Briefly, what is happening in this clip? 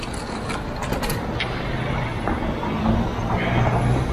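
City street traffic: cars driving past with a low rumble that swells and fades.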